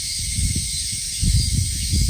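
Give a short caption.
Steady high-pitched drone of a cicada chorus.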